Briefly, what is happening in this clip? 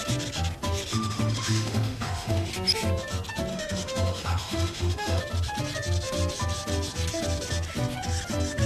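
Brush tip of a Prismacolor marker rubbing across paper in quick back-and-forth strokes, filling in a large area of colour; the scratchy rubbing goes on with only brief pauses. Under it runs a quieter pattern of low tones that change step by step.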